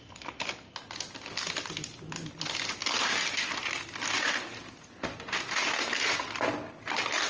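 Clear plastic shrink-wrap crinkling and crackling as it is torn and peeled off a plastic sipper bottle and a cardboard box. It comes in bunches, loudest a little over a third of the way in and again through the last third.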